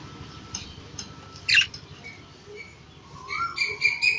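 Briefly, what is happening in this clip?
Budgerigars chirping in their cage.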